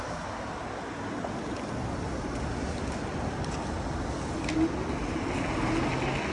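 Steady rumbling noise of vehicles and wind, with a faint held tone appearing about four seconds in.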